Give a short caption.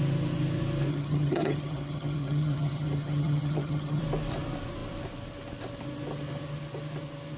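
Handling noise as a thermostat controller's circuit board is fitted into its plastic case: a few sharp clicks.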